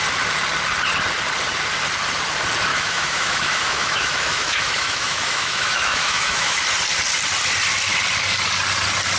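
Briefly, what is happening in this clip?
International Harvester 1256 tractor's diesel engine running steadily under load, pulling a Loftness stalk shredder through cornstalks. Wind buffets the phone microphone.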